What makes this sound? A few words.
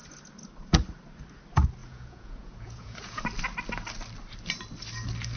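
branches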